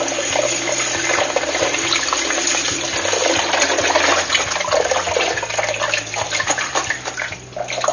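Kitchen tap running into a stainless steel bowl of leafy greens while hands swish and rub the leaves, a steady splashing rush of water with a brief lull near the end.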